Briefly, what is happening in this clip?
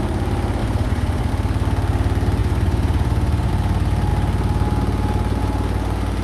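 Hotpoint NSWR843C front-loading washing machine running mid-cycle.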